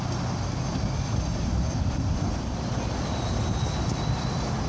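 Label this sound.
pickup truck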